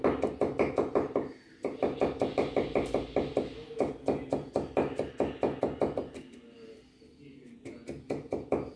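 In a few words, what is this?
knife chopping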